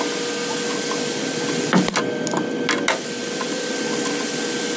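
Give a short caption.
Scattered sharp metal clicks and clinks of hand tools, some in quick runs, from a ratchet and socket working the cap bolts of a connecting rod held in a rod vise. They sit over a steady background hum.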